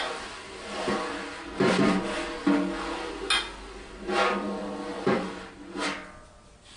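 Snare drum being tapped and struck irregularly, each sharp hit followed by a ringing drum tone. A brief buzzing rattle comes near the end, just before a last hit.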